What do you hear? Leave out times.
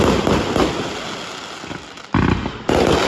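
Fireworks going off in rapid, dense strings of bangs and crackles.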